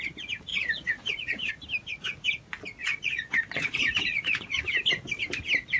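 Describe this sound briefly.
A flock of young broiler chickens, white broilers and Sasso, peeping constantly in short high chirps while eating from a feed dish, with scattered sharp clicks of pecking.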